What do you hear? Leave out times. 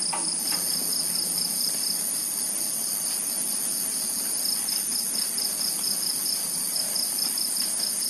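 Night insect chorus of crickets calling at once: a steady high trill over a faster pulsing one, without a break.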